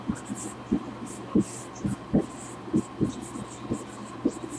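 Dry-erase marker writing on a whiteboard: a string of short, irregular squeaks and soft taps as the letters are drawn. A faint steady hum underneath.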